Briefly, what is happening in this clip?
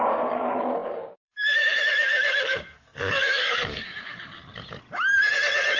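A horse neighing.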